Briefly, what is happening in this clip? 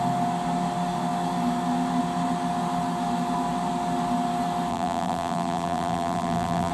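Stepper motors of an Ooznest WorkBee CNC driving the gantry along its rails.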